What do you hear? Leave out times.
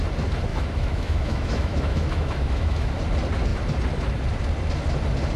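Long Babaranjang coal train of empty hopper wagons rolling past on curved track: a loud, steady rumble of steel wheels on the rails that does not let up.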